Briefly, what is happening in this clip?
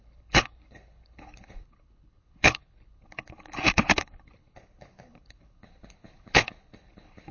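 Airsoft guns firing.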